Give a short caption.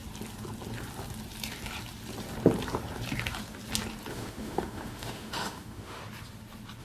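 Wire whisk stirring thick flour batter in a ceramic bowl.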